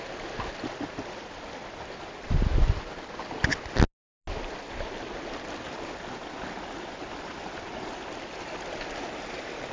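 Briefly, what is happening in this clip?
Shallow rocky stream running steadily over stones.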